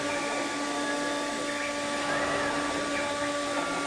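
Wood CNC router's spindle running steadily, a constant whine over a broad hiss.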